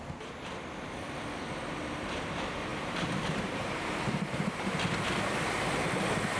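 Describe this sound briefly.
Passenger train moving through a station.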